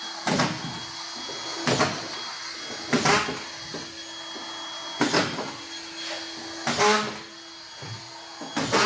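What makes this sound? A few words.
screw gun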